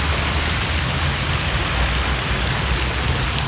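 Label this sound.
water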